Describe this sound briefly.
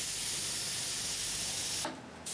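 Richpen 213 airbrush with a 0.3 mm nozzle spraying paint: a steady hiss of compressed air.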